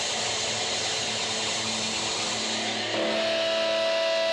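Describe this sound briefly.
Live rock band with distorted electric guitars playing a dense, noisy wash of sound.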